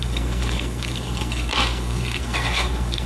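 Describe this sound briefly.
Scissors snipping through a sheet of drawing paper in irregular cuts, with the paper rustling as it is turned and handled. A steady low hum runs underneath.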